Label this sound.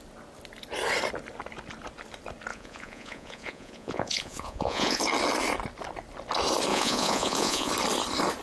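eating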